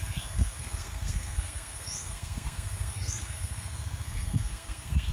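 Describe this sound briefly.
Wind buffeting the microphone in irregular low gusts, under a steady high insect buzz that drops out briefly now and then.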